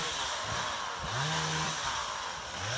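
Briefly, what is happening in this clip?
Two-stroke chainsaw revved repeatedly in short throttle bursts, its pitch rising and falling each time.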